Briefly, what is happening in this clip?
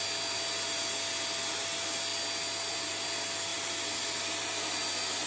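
Vacuum cleaner running steadily: an even rush of air and motor with a constant whine.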